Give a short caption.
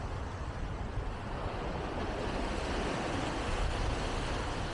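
Steady wash of waves on the beach with wind rumbling on the microphone, no single event standing out.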